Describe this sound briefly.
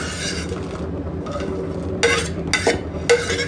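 Steel knife blade scraping and tapping on a ceramic plate, pushing chopped almonds and cashews off it.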